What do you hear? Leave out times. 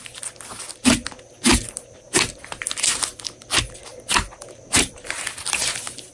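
Glossy slime being worked by hand, giving many sharp pops and clicks with long runs of crackling as add-ins are mixed through it.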